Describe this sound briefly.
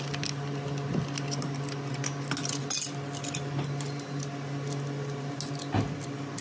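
Scattered light clicks and taps of small metal and plastic toy-car parts being handled, over a steady low hum.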